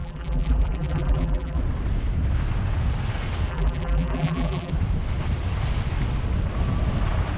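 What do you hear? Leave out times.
Wind buffeting the microphone during a fast downhill run on snow, a steady low rumble, with the shifting hiss and scrape of edges carving packed snow.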